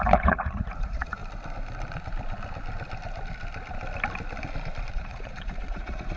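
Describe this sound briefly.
Underwater sound through a camera's waterproof housing during a freedive: muffled water noise and gurgling over a steady hum, with a few sharp clicks and knocks.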